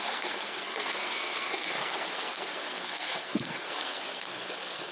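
Rain-swollen, muddy creek flowing steadily with an even rushing sound. A soft thud or two comes about three and a half seconds in.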